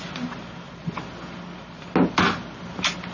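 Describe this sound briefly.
Desk stapler clacking as it is pressed down to drive a staple through construction paper.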